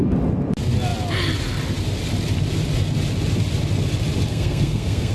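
Pouring rain on a car's roof and windshield, heard from inside the cabin while driving on a wet road: a loud, steady rush with a deep low rumble. It starts abruptly just after a short dropout.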